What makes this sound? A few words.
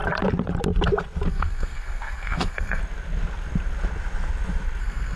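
water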